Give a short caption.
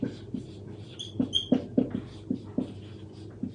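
Marker pen writing on a whiteboard: a run of short strokes and taps as words are written, with a couple of brief high squeaks, over a steady low hum.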